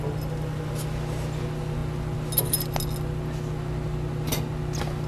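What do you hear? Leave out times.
Dog's metal collar tags jingling faintly in a few short clusters of clinks as the dog moves, over a steady low hum.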